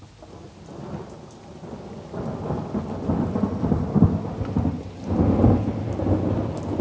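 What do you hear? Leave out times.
Rolling thunder with light rain.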